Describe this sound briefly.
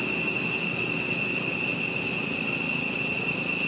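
Steady, high-pitched insect drone: one unbroken tone with fainter overtones above it, over a low hiss of outdoor background noise.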